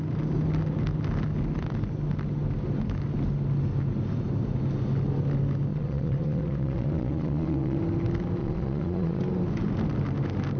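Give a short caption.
SEAT Ibiza Cupra engine and tyre noise heard inside the cabin while driving at speed, the engine note shifting and rising in pitch a few times. Occasional light knocks from the shaking camera mount over the rough road.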